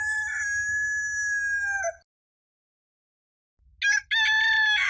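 Rooster crowing twice. The first crow ends on a long held note about two seconds in. After a short pause a second crow starts and is still going at the end.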